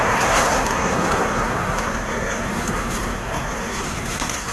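Steady outdoor background hiss, fading slightly, with one sharp click about four seconds in.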